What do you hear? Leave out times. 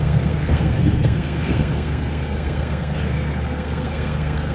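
Fire truck engine running steadily at idle, a low even hum, while its pump feeds the hoses.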